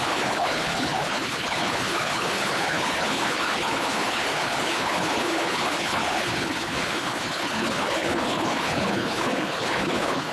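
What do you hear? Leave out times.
Heavy rain falling steadily on foliage and a wet concrete slab.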